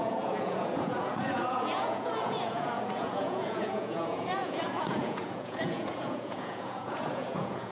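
Teenagers' voices chattering in a large hall, with two sharp thuds of feet and bodies on the floor mats during push-hands sparring, about a second in and about four and a half seconds in, the second one the loudest.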